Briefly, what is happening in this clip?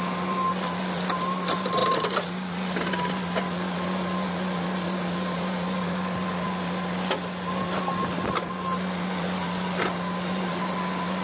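Komatsu hydraulic excavator running steadily with a constant low drone and a thin whine that comes and goes.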